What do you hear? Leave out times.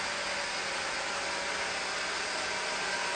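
Countertop blender running steadily, its motor grinding beans with little water into a thick batter.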